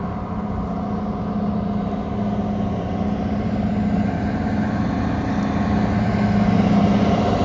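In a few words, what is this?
vehicle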